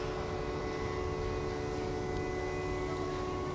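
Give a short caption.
Heavy machinery on a cargo ship working a crane lift, running with a steady drone of several fixed tones over a low rumble.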